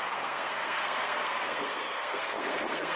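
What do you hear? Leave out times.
John Deere 8345R tractor's diesel engine running steadily under load as it pulls a mounted S-tine field cultivator through the soil, with a faint whine over the engine noise.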